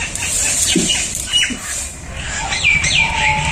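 Small birds chirping: scattered short high chirps, then a quick run of about four falling calls around two and a half seconds in.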